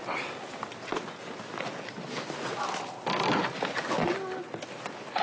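Dry leaves and twigs rustling and crackling as a bear cub is set back into a den of brush and leaf litter. There is a sharp click about half a second in and louder crunching bursts in the second half.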